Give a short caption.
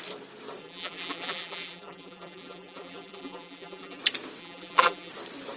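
A sheet of paper rustling and crinkling as it is smoothed flat by hand on a wooden workbench.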